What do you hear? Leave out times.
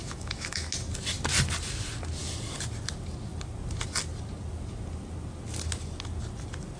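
Red foil origami paper being folded and creased by hand: faint, scattered crinkles and crackles.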